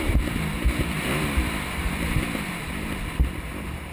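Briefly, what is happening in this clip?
Motocross dirt bike engine revving up and falling back again and again through turns and jumps, heard from the rider's helmet, with frequent sharp thumps and knocks as the bike hits the rough track.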